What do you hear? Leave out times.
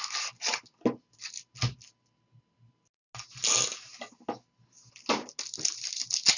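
Panini Select basketball card pack wrappers being torn open by hand.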